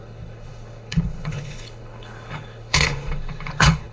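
Knocks and light clatter of small hand tools being handled and set down on a workbench, three main strikes with the loudest near the end, over a low steady hum.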